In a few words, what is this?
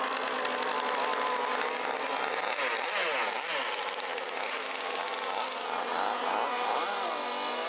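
RC boat engine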